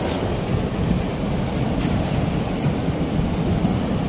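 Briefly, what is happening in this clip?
Fast, turbulent river water rushing out below the open gates of a barrage, a steady even rush of white water.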